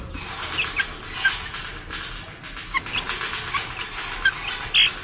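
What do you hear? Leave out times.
Chickens clucking and squawking, with short high calls scattered throughout, as a hen is caught and handled.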